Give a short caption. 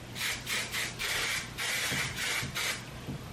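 Hairbrush being pulled through long hair in a quick series of short brushing swishes.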